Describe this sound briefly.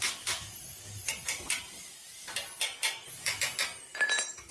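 Hammer tapping on a steel frame, knocking galvanized pipe rungs into the square-tube rail.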